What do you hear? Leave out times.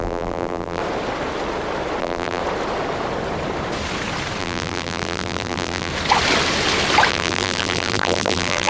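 Steady rushing of muddy floodwater.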